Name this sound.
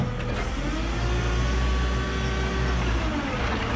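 telehandler engine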